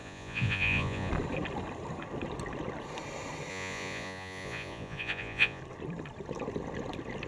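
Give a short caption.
Underwater sound of a scuba diver's breathing.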